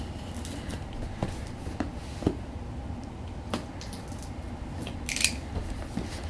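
Folding box cutter slicing open a cardboard box: scattered sharp clicks and taps from handling the knife and box, and a short hissing slice about two-thirds of the way through.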